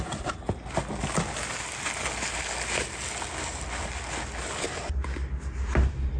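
Plastic bubble wrap crinkling and a cardboard mailer box rustling as it is opened and unpacked by hand, with scattered small clicks. One sharp tap about five and a half seconds in, as a boxed planner is set down on a wooden tabletop.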